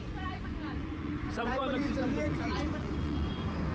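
A vehicle's engine running steadily with a low rumble and a steady hum, under men's voices.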